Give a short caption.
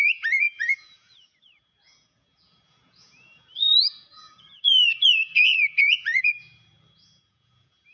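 Oriental magpie-robin singing.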